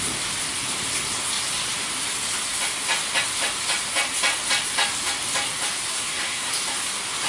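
Steady rain hiss. From about two and a half seconds in, a run of regular ticks joins it, about four a second, for a couple of seconds.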